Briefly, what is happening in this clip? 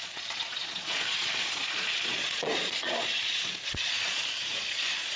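Minced pork and garlic sizzling in hot oil in a steel wok.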